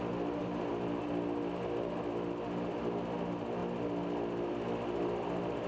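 Il-14's left Shvetsov ASh-82T radial piston engine running at a steady speed during a ground run-up, heard from inside the cockpit.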